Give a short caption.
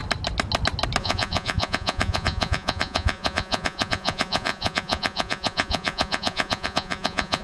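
Wooden drumsticks striking a drum practice pad in a fast, even stream of strokes at tempo 110, some strokes louder than others as accents in a stroke-type exercise.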